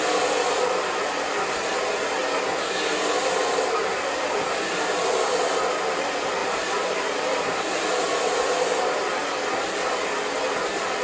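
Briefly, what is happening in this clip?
Handheld hair dryer running steadily, blowing hot air onto a section of hair held up on a round brush.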